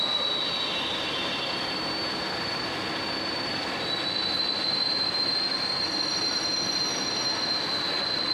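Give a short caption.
CNC spiral bevel gear cutting machine generating a bevel gear: its face-mill cutter head cutting through the gear blank under a spray of cutting fluid.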